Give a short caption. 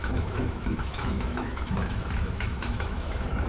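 A utensil stirring thick mayonnaise-and-ketchup sauce in a stainless-steel bowl: a continuous run of scraping and light clinks against the metal, over a low steady hum.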